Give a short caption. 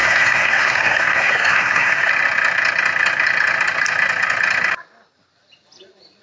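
Massey Ferguson 7250 DI tractor's three-cylinder diesel engine running steadily.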